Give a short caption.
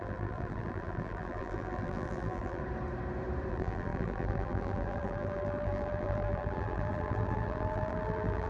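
Inside a moving bus: a steady engine and road rumble.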